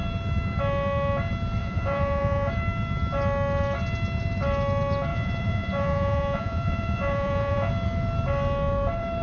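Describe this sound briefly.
Railway level-crossing warning siren sounding a steady two-tone alternating wail, the alarm that a train is approaching the crossing.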